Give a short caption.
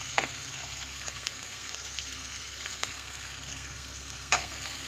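Chopped onion, green chilli, mustard seeds and cumin sizzling in a little hot oil in a thick-bottomed aluminium kadhai: a steady frying hiss. A metal spatula scrapes and clinks against the pan as it stirs.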